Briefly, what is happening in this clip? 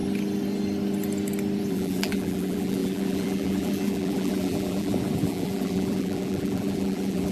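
A steady electric motor hum from a workshop machine.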